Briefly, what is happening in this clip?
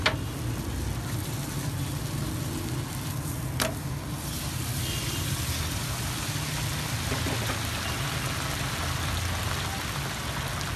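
Fish deep-frying in a large karahi of hot oil.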